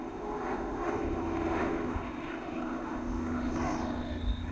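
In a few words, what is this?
engine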